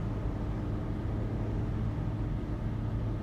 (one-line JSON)
{"title": "Bd de la Mer Caspienne, Le Bourget-du-Lac, France - Savoie Technolac", "date": "2022-09-07 11:15:00", "description": "Ici il n'y a que des sons anthropiques en cette saison, ventilation de l'Espace Montagne, parachutistes, véhicules en circulation.", "latitude": "45.64", "longitude": "5.87", "altitude": "235", "timezone": "Europe/Paris"}